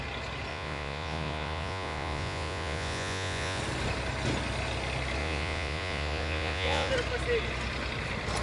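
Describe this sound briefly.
A vehicle engine idling steadily, a low even hum under street noise.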